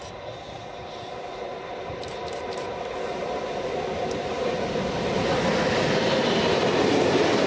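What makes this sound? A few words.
freight train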